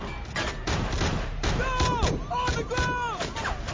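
Rapid gunfire with many shots in close succession, bullets striking a man's metal body armour. From about one and a half seconds in, several ringing tones fall in pitch among the shots.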